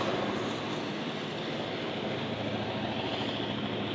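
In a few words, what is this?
steam train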